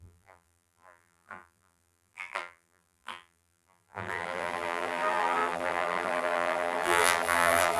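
A few short knocks and clicks of handling, then a Dyson cylinder vacuum cleaner is switched on about four seconds in and runs steadily with a faint whine.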